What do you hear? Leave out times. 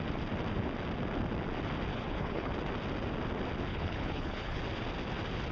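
Steady rush of wind buffeting the microphone while travelling along a road, mixed with the vehicle's road noise.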